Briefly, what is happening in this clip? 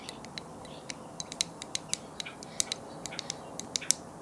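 Light tapping and clicking in irregular quick runs, with a few bird chirps now and then.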